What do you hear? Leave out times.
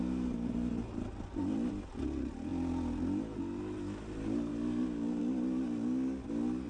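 Two-stroke single-cylinder engine of a 2022 Rieju MR 300 Pro dirt bike under way, its pitch rising and dropping back over and over as the throttle is opened and closed.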